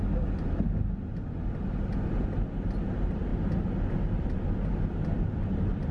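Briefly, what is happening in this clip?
Steady road noise of a car driving at highway speed, heard from inside the cabin: a continuous low rumble of tyres and engine.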